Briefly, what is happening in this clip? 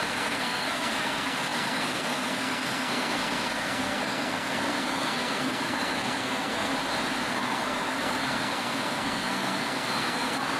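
Machinery on a fruit drying processing line running steadily. It makes a continuous dense hum and hiss with a faint high whine, unchanging throughout.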